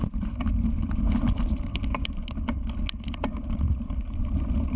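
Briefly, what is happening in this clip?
Wind buffeting the microphone of a riding mountain biker, a loud steady rumble, with the bike's tyres and frame clicking and rattling over the bumpy dirt trail.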